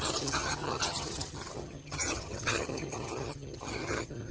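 Footsteps in rubber boots swishing and rustling through tall grass, in a run of uneven noisy brushes.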